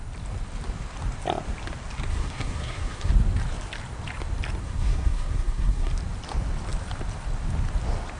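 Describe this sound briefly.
Meat pigs grunting as they eat feed off the ground, with a few short calls.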